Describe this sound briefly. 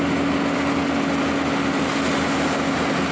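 Diesel engine of a loaded logging truck and trailer running as it passes close and pulls away up the road: a loud, steady drone whose low note steps in pitch a few times.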